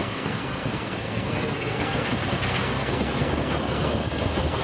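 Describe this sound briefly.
Motorcycle riding through traffic: the engine running under a steady rush of wind on the microphone.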